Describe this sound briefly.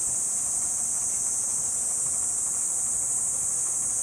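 A steady, high insect drone runs throughout without a break.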